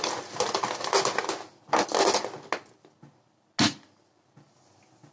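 Plastic shaker bottle shaken hard, its contents rattling and sloshing for under three seconds, then one sharp click as the flip-top lid is snapped open, followed by a few faint clicks.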